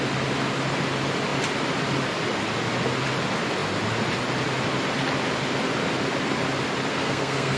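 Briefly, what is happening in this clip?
A steady rushing noise, like running water or wind.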